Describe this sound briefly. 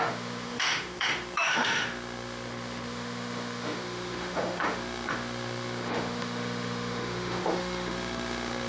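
Wooden knocks and clatters of small drawers in a wooden chest being pulled and rattled by a pet parakeet.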